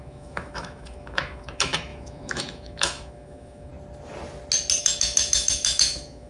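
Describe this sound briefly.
Small hard tools clicking and tapping against a plastic makeup-pressing mould on a metal tray: scattered single clicks.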